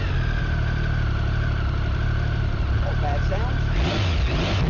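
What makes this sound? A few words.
motorcycle engine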